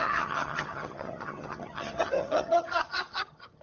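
Hearty laughter, high-pitched and wavering, breaking into short chuckles and dying away about three and a half seconds in.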